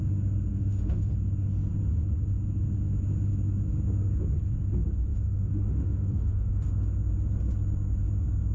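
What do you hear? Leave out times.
Rhaetian Railway ABe 8/12 Allegra electric multiple unit running along the track: a steady low rumble and hum with a faint high whine held over it, and a few sharp clicks scattered through.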